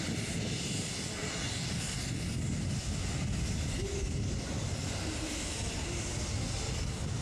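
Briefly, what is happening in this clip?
JNR Class C61 steam locomotive C61 2 blowing steam from its open cylinder drain cocks, which clears condensed water from the cylinders as it moves off slowly.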